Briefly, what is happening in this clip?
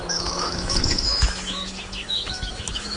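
Small songbirds chirping and trilling in the early-morning chorus.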